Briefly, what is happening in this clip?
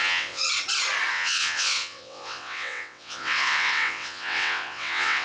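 Parrots squawking in aviaries: a run of loud, harsh calls, several overlapping.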